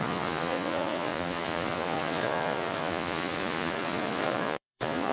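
Steady rushing, hiss-like noise of an 1868 steam beam engine running, its crank and connecting rod turning over, with no distinct knocks. The sound cuts out for a moment near the end.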